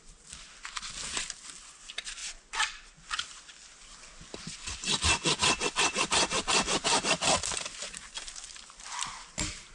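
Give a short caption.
Firewood being worked by hand.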